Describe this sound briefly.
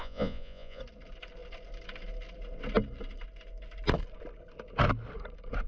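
Muffled underwater noise through an action camera's waterproof housing: a deep rumble of moving water with frequent sharp clicks and knocks as the speargun, shaft line and housing knock about.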